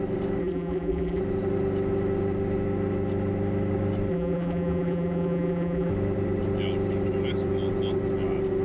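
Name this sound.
car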